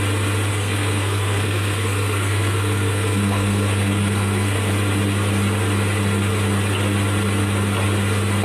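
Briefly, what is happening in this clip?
Indesit IWUC 40851 front-loading washing machine in the wash phase of its cotton intensive 40° programme, its motor turning the drum of wet laundry with a steady hum.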